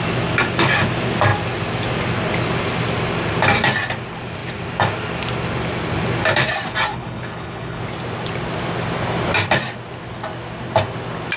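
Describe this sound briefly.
A metal ladle clinking and scraping against a metal pot and a ceramic bowl as soup is ladled out, in many short knocks, over a steady low hum.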